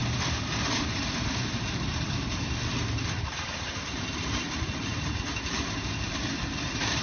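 Metal shopping cart rolling across an asphalt parking lot, its wheels and wire basket rattling steadily with small knocks.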